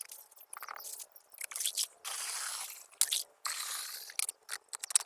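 Water poured from a bucket into a plastic backpack sprayer tank, two short pours heard as a hiss, topping up the herbicide mix. Crinkling and crunching of a plastic bag are heard around them.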